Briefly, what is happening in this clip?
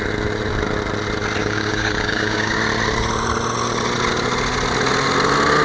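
JR Vibe 55 RC helicopter's O.S. nitro glow engine and rotor head spooling up from idle.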